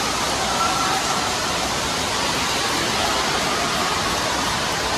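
Steady rushing noise of an indoor water park, running and splashing water with faint voices mixed in.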